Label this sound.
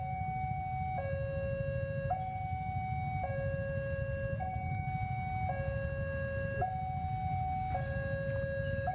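level crossing alarm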